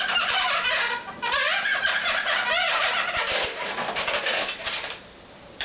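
Latex modelling balloon squeaking under a marker pen as circles are drawn on it: a dense run of quick, wavering high squeaks for about five seconds, then a quieter pause and one short squeak near the end.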